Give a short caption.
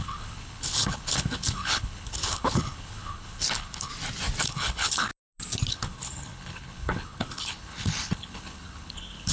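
Kitchen knife slicing watermelon into wedges on a plastic cutting board: irregular crisp cuts through the rind and flesh, with sharp knocks of the blade against the board.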